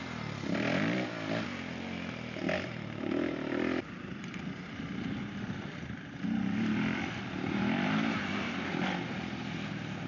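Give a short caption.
Sport ATV engine revving up and down again and again as the quad is thrown around in tight slides and spins.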